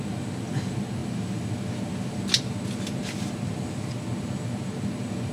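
Steady low mechanical hum of room noise, with one sharp click about two and a half seconds in and two fainter ticks just after.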